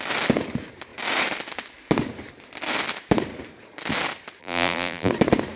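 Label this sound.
fireworks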